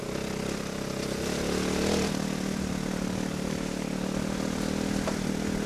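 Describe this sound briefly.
Single-cylinder trail motorcycle engine running at a steady low speed over a rough dirt track.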